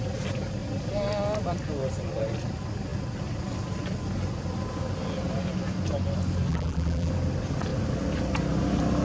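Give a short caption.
A steady low rumbling noise, with people's voices talking at times behind it.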